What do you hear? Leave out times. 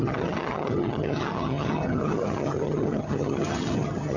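Motorcycle riding at speed: wind buffeting the phone's microphone over the engine and tyre noise, a steady rushing noise that swells and dips.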